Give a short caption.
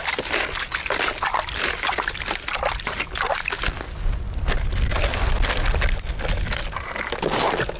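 Slotted ice scoop scraping and sloshing slush and water out of an ice-fishing hole.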